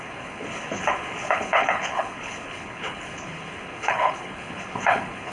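Whiteboard marker writing on a whiteboard: short, irregular tapping and scratching strokes in small clusters as each character is drawn.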